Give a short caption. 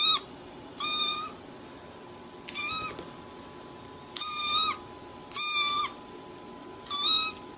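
Domestic cats meowing in turn, one recording after another.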